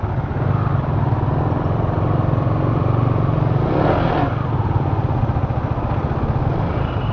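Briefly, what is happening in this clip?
Yamaha Sniper 155 underbone motorcycle's single-cylinder engine running steadily as it rides slowly through traffic, with road and wind noise picked up by a handlebar-mounted action camera.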